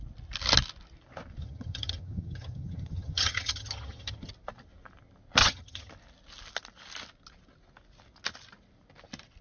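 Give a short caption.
Scattered clatter and crackling of things being handled, with sharp knocks.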